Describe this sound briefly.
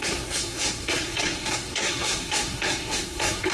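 Hand working the fastener on a surface grinder's metal wheel guard to open it.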